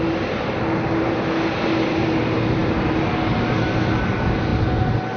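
Boeing 777X's GE9X turbofan engines running at taxi power as the airliner taxis, a steady rumble with a held hum; the deepest part of the rumble drops away near the end.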